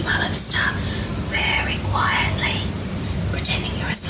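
A woman talking softly, close to a whisper, over a steady low hum.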